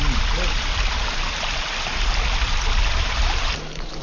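Forest creek running steadily, with a low rumble on the microphone underneath and faint voices at the start. The water sound cuts off abruptly just before the end.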